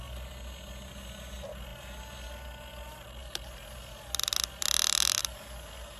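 Huina RC excavator's electric motors whining steadily as the boom lowers and the bucket reaches into the dirt. Two short bursts of scraping noise come about four and a half seconds in, as the bucket digs into the dry soil.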